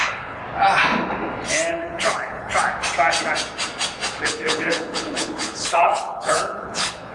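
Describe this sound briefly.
A man breathing hard and fast through the mouth from the exertion of a high-intensity leg press set.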